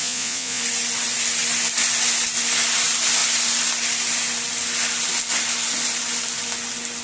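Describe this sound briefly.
Pork belly cubes sizzling in a hot wok of caramelized sugar as they are tipped in and stirred with a ladle, a steady hiss with a few faint ladle clicks. Under it runs a constant low machinery hum.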